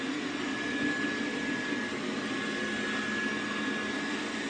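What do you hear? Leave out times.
Xiaomi S10+ robot vacuum running as it cleans a hard floor: a steady whir of its suction fan and brushes with a thin high whine held throughout.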